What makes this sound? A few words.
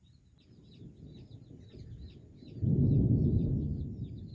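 thunder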